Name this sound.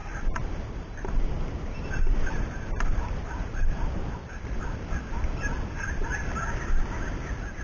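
footsteps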